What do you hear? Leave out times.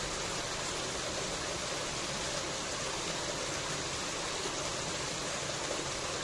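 Small stream running over stones and a little cascade: a steady, even rush of water.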